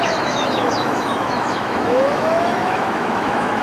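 Steady wash of distant road traffic, with a far-off siren wailing: its pitch falls during the first second and rises again about two seconds in. Small birds chirp near the start.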